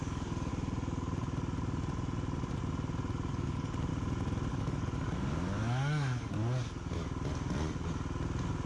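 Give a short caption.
Trials motorcycle engine running close to the helmet camera, ticking over steadily with throttle blips.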